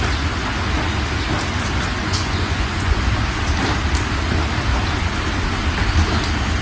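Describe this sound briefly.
Heavy rain falling steadily: a dense, even hiss with a low rumble beneath and scattered sharper ticks of single drops.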